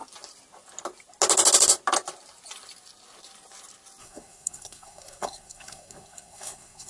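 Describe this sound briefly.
Small clicks, taps and rustles of hands working leather pieces and loose metal rivets on a wooden workbench, scattered and irregular.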